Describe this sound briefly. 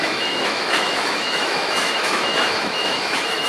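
Container wagons of an intermodal freight train rolling past: a steady clatter and rumble of wheels on rail.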